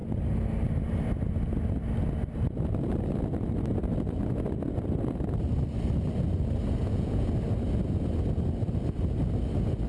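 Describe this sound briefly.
Car driving at highway speed, heard from a camera mounted outside on the side mirror: a loud, steady rush of wind and road noise with engine hum underneath.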